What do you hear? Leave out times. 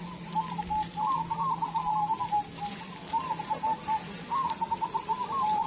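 Many caged zebra doves (perkutut) cooing at once, their trilling calls overlapping in a continuous chorus.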